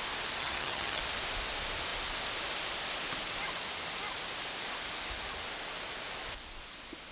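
Woodland outdoor ambience: a steady hiss with a thin, high-pitched continuous drone over it, and low gusts of wind rumbling on the microphone. The sound changes and thins about six and a half seconds in.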